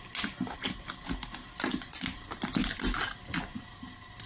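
Plastic debubbler stick clicking and scraping against the glass jar and the packed squash slices as it is worked down through the brine to free air bubbles: a few irregular sharp clicks and knocks, the strongest about two and three seconds in.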